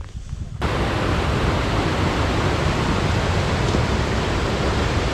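Steady rushing of a fast-flowing mountain creek, starting abruptly about a second in.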